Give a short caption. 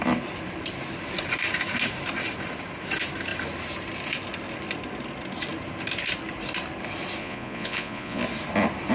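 Origami paper being folded and creased by hand on a tabletop: scattered light crinkles, taps and short scrapes as fingers press down and run along the folds, over a faint steady background hiss.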